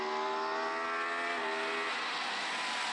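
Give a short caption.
Hill-climb race car engines at high revs, pitch climbing and dropping with gear changes.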